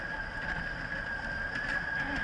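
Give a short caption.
Wheels of a dog-drawn dryland rig rolling fast over a dirt trail.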